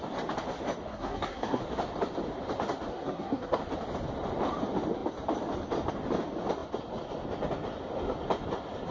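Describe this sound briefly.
Passenger train running along the track, heard from a coach window: a steady rumble with the wheels clattering over the rail joints.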